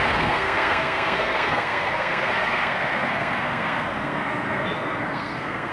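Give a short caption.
Wind buffeting the microphone over a steady low rumble.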